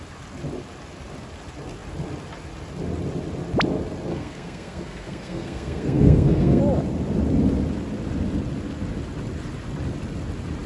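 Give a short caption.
Thunder rumbling over a heavy downpour.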